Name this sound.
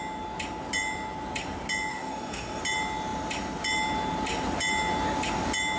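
locomotive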